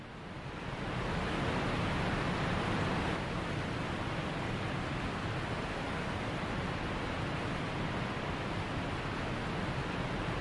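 Steady rush of falling water, fading in over the first second or so and then holding even.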